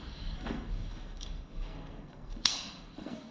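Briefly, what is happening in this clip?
A bicycle being handled and moved out of a rack.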